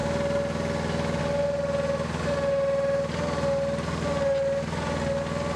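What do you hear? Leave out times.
Engine of a small Dando tracked drilling rig running steadily as the rig crawls through mud. A steady high whine sits over the engine's low drone and dips briefly in pitch now and then.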